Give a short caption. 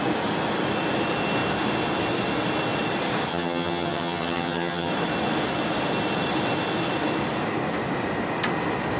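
Steady engine and airflow noise inside a large jet's cockpit on approach and landing.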